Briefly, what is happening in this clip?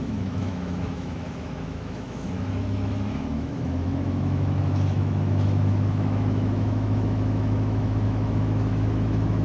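Alexander Dennis Enviro200 bus engine and cooling fan heard from inside the saloon while the bus is under way, a loud steady drone.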